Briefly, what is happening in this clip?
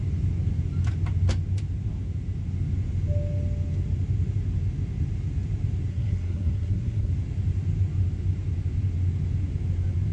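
Steady low cabin drone of a Boeing 777-300ER in flight on its descent, from its GE90 engines and the air rushing past the fuselage, heard from a window seat.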